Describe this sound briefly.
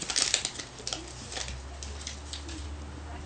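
Foil-lined baseball card pack wrapper being torn open and crinkled as the cards are slid out.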